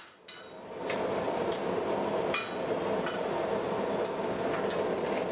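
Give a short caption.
Hand hammer striking a handled top tool set on red-hot steel over a steel swage block.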